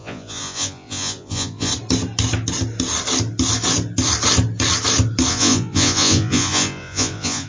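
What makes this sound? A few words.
scraping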